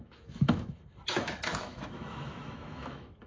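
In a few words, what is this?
knocking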